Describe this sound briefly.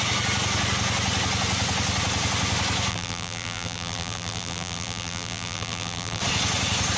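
Band sawmill running steadily, its blade sawing through an old, hard coconut log, a continuous machine drone under a hissing cutting noise. The hiss changes in strength a few times.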